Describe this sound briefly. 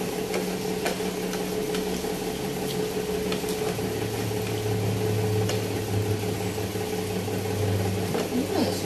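Steady electrical hum.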